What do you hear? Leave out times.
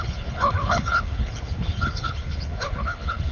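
Canada geese honking over and over in short, repeated calls, over a steady low background noise.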